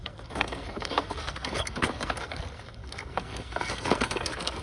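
Plastic toy tricycle wheels rolling over loose gravel and dirt: an irregular stream of small crunches and crackles.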